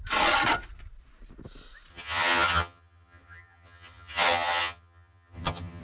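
Small hand shovel scraping and scooping snow off a concrete doorstep, three strokes about two seconds apart.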